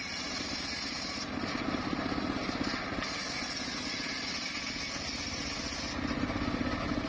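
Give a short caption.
Homemade circular saw rig running with a large blade cutting teak planks.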